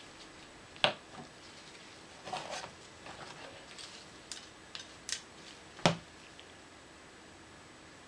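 Small hard tools handled off to the side: two sharp clicks about five seconds apart, a brief scratchy scrape between them and a few faint ticks, over a steady low hiss.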